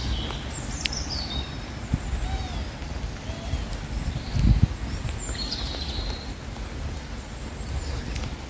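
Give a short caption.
Songbirds calling, with short chirps and whistles scattered throughout, over a steady low outdoor rumble.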